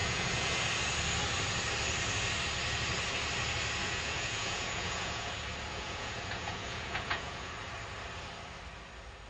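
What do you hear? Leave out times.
HST (InterCity 125) train running through at close range: the coaches' wheels rolling with a dense rushing noise and clickety-clack over rail joints, with a few short squeals.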